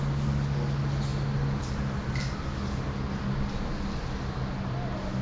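Steady low hum with a few faint, brief ticks over it.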